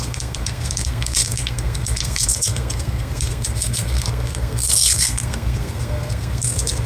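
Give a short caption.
Crinkling and tearing of the small printed wrapper being peeled by hand off a watercolor half pan.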